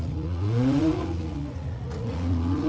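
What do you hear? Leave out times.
Demolition derby cars' engines revving hard.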